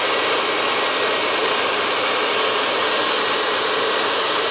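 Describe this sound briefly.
Dumore toolpost grinder motor starting up.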